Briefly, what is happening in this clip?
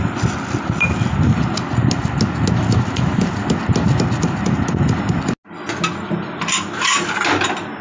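Steel pestle pounding cardamom pods and nuts on a plastic sheet over a hard floor: rapid, irregular dull thumps.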